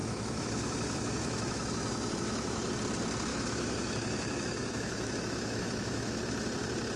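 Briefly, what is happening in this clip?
NJT multicrop groundnut thresher running steadily, driven by its engine: a continuous, even machine din with a low engine hum.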